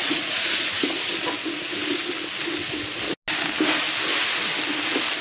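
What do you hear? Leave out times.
Sliced onions frying in hot oil in a metal wok, stirred with a wooden spoon.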